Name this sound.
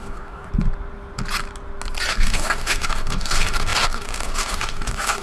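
foil wrapper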